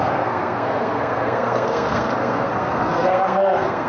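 Steady background noise with a faint low hum at an open tire-shop bay, and a faint voice briefly near the end.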